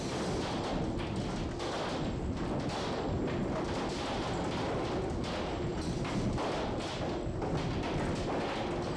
Punta Arenas, Región de Magallanes y de la Antártica Chilena, Chile - storm log - seaweed drying process
Seaweed drying process, wind = thunderstorm
"The Natural History Museum of Río Seco is located 13.5 km north (av. Juan Williams) of the city of Punta Arenas, in the rural sector of Río Seco, within the facilities of Algina SA; a seaweed drying Company, which have kindly authorized the use of several of their spaces for cultural purposes, as long as they do not interfere with the output of the Company. These facilities were built largely between 1903 and 1905, by the The South America Export Syndicate Lta. firm."
14 March 2019